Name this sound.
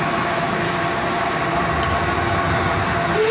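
locomotive whistle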